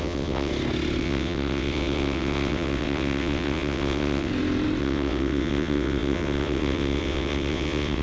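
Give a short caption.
Single-cylinder dirt bike engine running under way at steady trail speed, its revs wavering slightly up and down.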